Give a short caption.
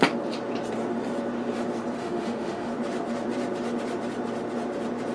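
Black pepper being shaken from a plastic shaker onto raw pork spare ribs: faint light ticks.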